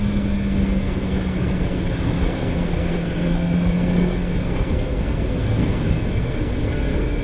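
Several motorcycle engines running together in a dense, steady rumble. The main engine note drifts slowly lower, and another engine note comes in near the end.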